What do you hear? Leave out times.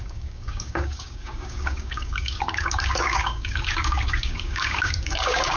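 A wide paintbrush stirring lime whitewash in a bucket: wet, sloshing swishes in repeated strokes. The liquid iron oxide pigment is being mixed in, turning the paint red.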